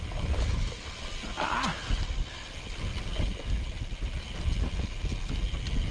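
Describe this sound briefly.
Carbon gravel bike on narrow 34 mm tyres rolling fast down a leaf-covered dirt singletrack: tyres crunching over leaves, dirt and roots, with the bike rattling and clicking over the bumps and a heavy low rumble of wind and trail buzz on the camera microphone.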